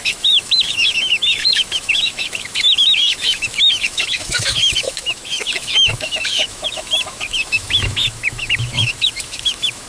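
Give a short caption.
A flock of young chickens peeping and cheeping continuously in quick, overlapping high calls as they crowd a trough feeder, with a few sharp knocks and some low bumping along the way.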